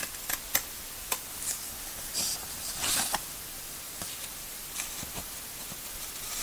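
Scissors cutting sheet sticker paper: faint, irregular snips with the crackle of the paper, a few longer cutting strokes among small clicks.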